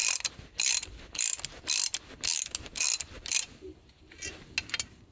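Ratchet wrench worked in quick, even strokes, about two a second, each a short rasping click-run, as a nut is run up a threaded rod joining the timbers; the strokes stop about two-thirds of the way in, with a few lighter ones and one more near the end.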